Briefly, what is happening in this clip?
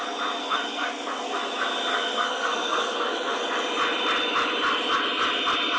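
Lionel Legacy SD70ACE O-gauge model diesel locomotive running, its onboard sound system playing a steady diesel engine sound with a fast, even pulsing over several held tones.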